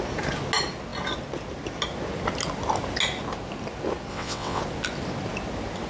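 Close-up eating sounds: a metal spoon and fork scrape and clink on a ceramic plate, with about half a dozen sharp clicks scattered through, over soft chewing.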